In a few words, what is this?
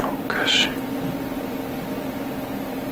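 whisper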